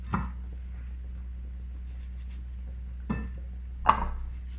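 A few short knocks and light clinks of a bowl and a metal baking tray being handled while zucchini slices are coated in a spice mix and laid out, the loudest about four seconds in, over a steady low hum.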